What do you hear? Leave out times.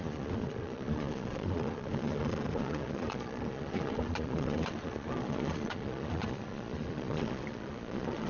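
Toyota truck driving slowly over a rough dirt track, heard from inside the cab.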